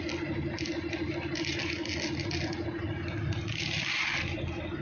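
A cat crunching dry kibble: irregular small crackling clicks as it chews. Behind it runs a steady low hum, and a brief hiss comes about four seconds in.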